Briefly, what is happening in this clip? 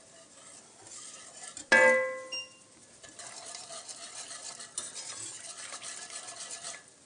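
A spoon stirring cornstarch into cold water in a small glass cup.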